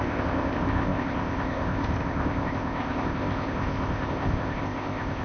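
Fuel bowser truck running steadily while pumping fuel through a hose into an aircraft's wing tank: a constant engine-and-pump hum with a held tone.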